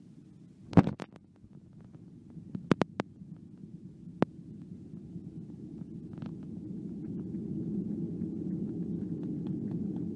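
Boeing 737 landing, heard from inside the cabin: a sharp thump about a second in as the wheels touch down, a few smaller knocks and rattles near three and four and a half seconds, then a low rumble that grows louder from about six seconds on as the jet rolls out with its spoilers up.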